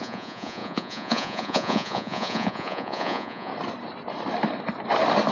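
Handling noise from gear being taken out of a bag: scattered light knocks and rustling, growing denser near the end.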